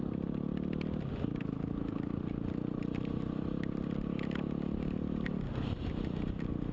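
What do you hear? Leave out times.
Yamaha WR250R's 250 cc single-cylinder four-stroke engine running at low speed as the bike rolls over wet gravel, the revs dipping and rising a few times, with scattered clicks.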